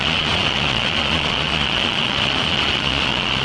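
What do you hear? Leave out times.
Kjosfossen waterfall rushing.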